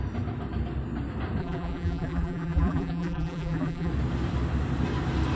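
A steady, low rumbling drone coming off the quarried mountainside, the 'strange sound' heard there, growing slowly louder.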